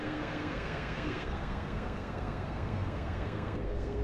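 Steady rumble of road traffic, with a faint slowly rising tone coming in shortly before the end.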